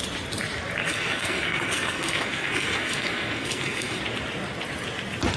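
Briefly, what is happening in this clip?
Scattered applause from a small crowd, dying away.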